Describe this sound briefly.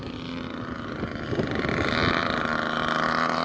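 RC model airplane's engine and propeller growing louder as it makes a fast low pass.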